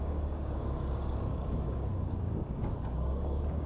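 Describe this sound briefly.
Honda Activa scooter being ridden at road speed: its single-cylinder engine running under a steady rumble of wind and road noise.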